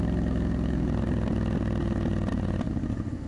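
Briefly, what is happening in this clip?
Triumph Scrambler 1200 XC's parallel-twin engine under way, heard raw from the bike.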